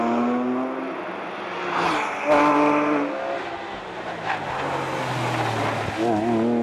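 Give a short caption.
Porsche 911 GT3's flat-six engine accelerating hard.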